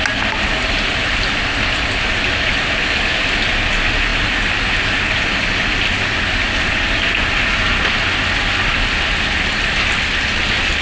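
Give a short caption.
Steady hiss of rain falling on ice-glazed trees, over a low distant rumble.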